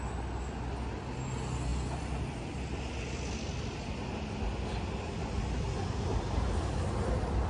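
Road traffic on a city street, with a Hiroshima Electric Railway streetcar approaching on its rails. Its rumble grows louder over the last few seconds as it draws alongside.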